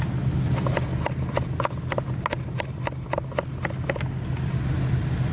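Kitchen knife chopping ginger finely on a cutting board: quick, even strokes about three a second that stop about four seconds in, over a steady low hum.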